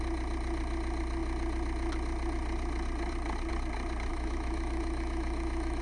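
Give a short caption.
Volkswagen ALH 1.9 TDI four-cylinder diesel idling on its first start after a cylinder head install.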